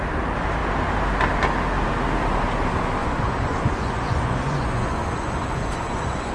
Geležinkelio stotis, Kaunas, Lithuania - City atmosphere interrupted by a car alarm
An older man was sitting alone in a parked car, apparently locked-in by his relatives. While waiting for them to return from wherever they've gone to, he occasionally set of a car alarm, probably by slight movements. Careful, the alarm sound is much louder than the surrounding atmosphere! Recorded with ZOOM H5.
Kauno apskritis, Lietuva, 13 May 2021